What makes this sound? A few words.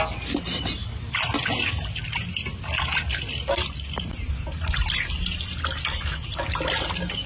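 cleaver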